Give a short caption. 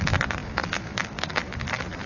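Rain falling, its drops tapping irregularly and densely on an umbrella close by, over a low rumble of wind.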